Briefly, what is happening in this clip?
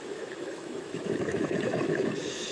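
Scuba diver breathing through a regulator underwater.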